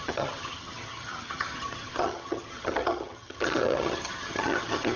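A spatula scraping and tapping against a waffle maker's plates as a crisp tater tot sandwich is pried loose, with a few short clicks at first and a longer, louder scrape in the last two seconds as it comes free. A faint low hum sits underneath for the first half.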